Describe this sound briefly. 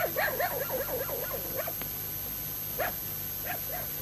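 A dog whimpering.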